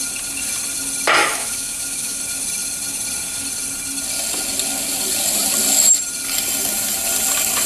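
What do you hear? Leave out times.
Electric potter's wheel running with a steady hum while a trimming tool scrapes and shaves clay off the foot of an upside-down bowl in long passes. The scraping stops briefly a few times as the tool is lifted.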